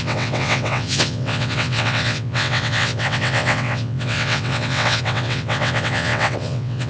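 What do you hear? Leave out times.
Felt-tip Sharpie marker scratching across a pink card while a note is handwritten, in many short irregular strokes, over a steady low hum.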